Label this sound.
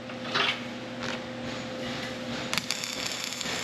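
welding arc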